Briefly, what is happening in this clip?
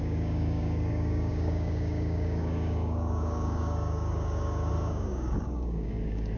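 Engine of a tracked Kubota RTV utility vehicle running steadily as it drives through snow.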